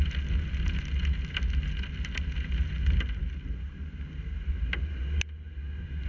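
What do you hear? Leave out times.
Car driving on wet streets in the rain, heard through a GoPro in its housing on the hood: a steady low rumble of road and wind noise with scattered ticks of raindrops hitting the housing.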